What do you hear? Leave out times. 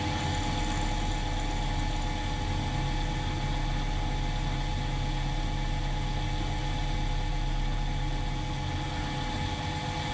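Mill-drill running steadily: a constant motor hum with a steady whine above it.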